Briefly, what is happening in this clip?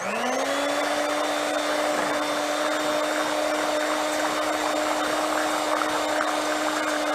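Electric hand mixer beating cake batter in a glass bowl.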